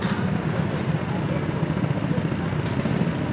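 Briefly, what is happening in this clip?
Several go-kart engines idling together on the starting grid, a steady low running sound.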